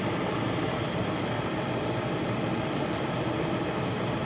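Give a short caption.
Hamilton Beach glass electric kettle boiling a water-and-vinegar solution to loosen limescale: a steady, even noise of water at a full boil.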